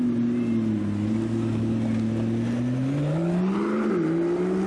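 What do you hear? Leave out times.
McLaren P1's twin-turbo V8 pulling away from a standstill.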